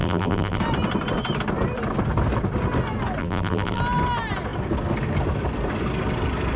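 Wooden roller coaster train passing over the crest of the lift hill and rolling on: a steady rumble with rattling clatter of the cars on the wooden track. Riders' voices ride over it, with one rising-and-falling whoop about halfway through.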